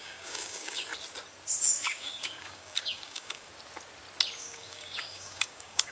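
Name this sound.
food tearing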